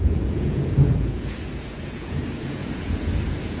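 Strong thunder rumbling over heavy rain. It is loudest in the first second or so, then dies down to a lower rumble.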